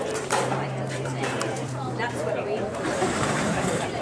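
People talking in the background, with a steady low hum underneath that stops about three seconds in.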